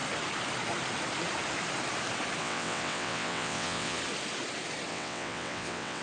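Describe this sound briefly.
Small stream cascading over boulders.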